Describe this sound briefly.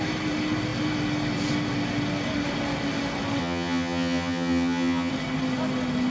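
Zipline trolley pulleys running along the steel cable: a steady whine that falls slowly in pitch, over a rushing hiss.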